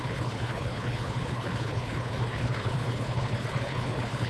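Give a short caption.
A steady, unchanging low engine drone of a heavy vehicle, like a diesel locomotive at idle.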